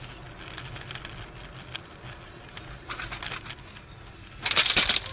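Car crash: a loud, crunching impact near the end, after a few seconds of crackly noise and scattered clicks.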